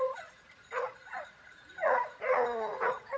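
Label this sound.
dog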